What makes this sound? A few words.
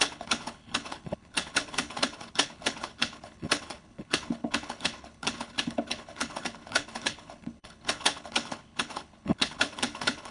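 typewriter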